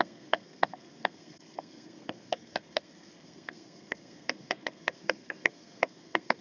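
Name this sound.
stylus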